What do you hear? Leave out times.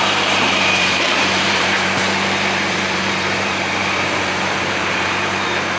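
A heavy engine runs steadily under a broad rush of noise.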